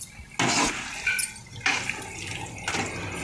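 Steel spatula scraping and knocking against a metal pan while a dry chicken fry is stirred, three strokes, the first about half a second in and the loudest, over a low steady sizzle of frying.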